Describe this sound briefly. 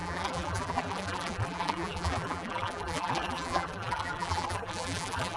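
One-wall handball rally: irregular sharp slaps of a small rubber ball struck by hand and hitting the concrete wall, mixed with players' sneaker steps on the asphalt court.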